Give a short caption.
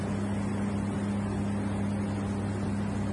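An engine's loud, steady drone at one unchanging low pitch, with a rushing noise over it.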